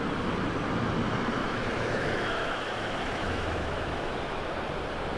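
Four-wheel-drive vehicle driving along beach sand: steady engine and tyre noise.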